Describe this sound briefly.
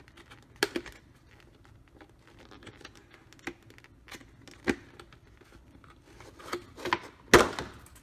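Thin plastic packaging crinkling and crackling in irregular bursts as a tablet is worked out of its clear plastic sleeve.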